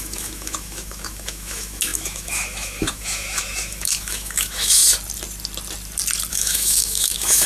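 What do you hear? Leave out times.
Close-miked chewing and biting of fried chicken lollipops, with scattered wet smacks and sharp crunchy clicks, over a steady low hum.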